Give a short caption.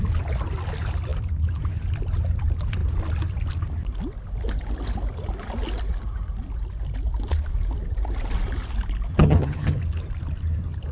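Water splashing and sloshing against the side of a kayak as a large yellowtail kingfish is held at the surface, over a steady low rumble.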